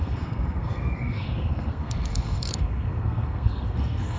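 Wind rumbling on the microphone, with a few short bird calls over it.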